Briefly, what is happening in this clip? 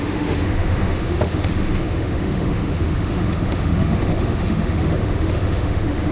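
Bass boat motor running steadily with wind noise on the microphone, and a few sharp clicks.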